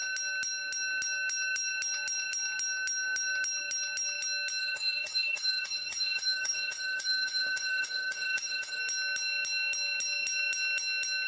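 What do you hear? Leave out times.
An 1800s "Fire Cry" spring-wound fire alarm bell ringing, its clapper striking the metal gong. It starts with separate strikes, breaks off briefly.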